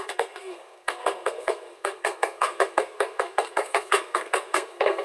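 A metal spoon tapping quickly and evenly against a round tin flan mold, about six light taps a second, running from about half a second in until just before the end.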